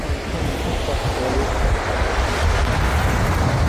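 Wind buffeting the microphone in the open: a steady rumbling hiss with gusts.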